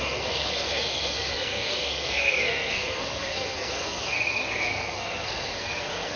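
Wild birds calling and chirping in short repeated phrases over a steady hiss of natural ambience.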